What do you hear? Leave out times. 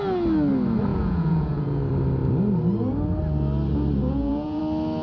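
Kawasaki superbike engine running steadily at low revs.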